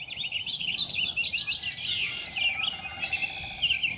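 Wild songbirds singing: a run of quick, high chirping and warbling notes, one after another.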